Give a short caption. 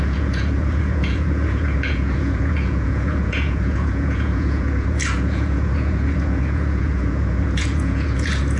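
Close-up eating sounds: a person chewing, with scattered small wet mouth clicks, over a steady low hum.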